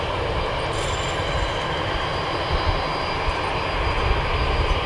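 Boeing 737-800 CFM56 jet engines running at low thrust as the airliner taxis and turns onto the runway: a steady rumbling roar with a faint high whine above it, over a gusty low rumble.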